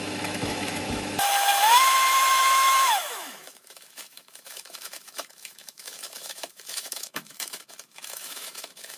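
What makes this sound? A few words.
electric motor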